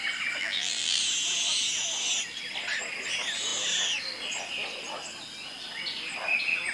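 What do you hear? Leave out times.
Jungle ambience of many birds chirping and calling over a steady high-pitched tone.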